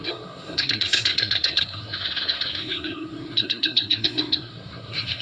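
Bird calls: fast trills of sharp chirps, about ten a second, coming in bouts of about a second again and again.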